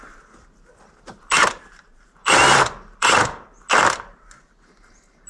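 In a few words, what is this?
power tool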